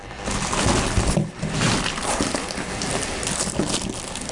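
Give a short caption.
Clear plastic wrap around a boxed figure crinkling and rustling as it is handled.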